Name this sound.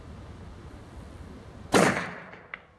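revolver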